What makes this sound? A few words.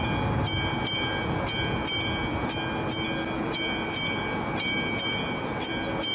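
crossing bell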